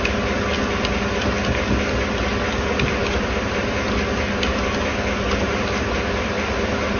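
A 2015 GMC Sierra's direct-injection 5.3 V8 idling steadily, a low even hum with faint scattered ticks. The engine is running rich, which the mechanic puts down to injectors delivering more fuel than they should.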